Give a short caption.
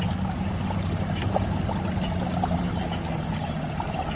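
Water trickling steadily over a small rocky dam.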